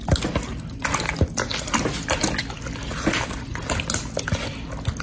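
Bare hands squishing and kneading raw chicken pieces in a wet mustard and hot sauce seasoning mix, giving irregular wet smacks and squelches.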